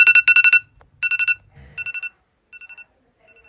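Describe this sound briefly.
Phone alarm ringtone going off in rapid beeping pulses: two rounds, each starting loud and repeating more and more faintly.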